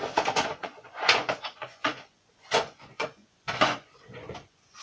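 Short clacks and rustles of hands handling craft materials, about eight in five seconds, as a die and plates are set up for a Big Shot die-cutting machine. The sounds stop just before the end.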